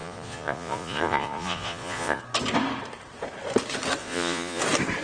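Irregular metal clinks and knocks as a Brembo brake caliper is fitted to the hub and its mounting bolts are started. A low steady hum runs under it and stops about two and a half seconds in.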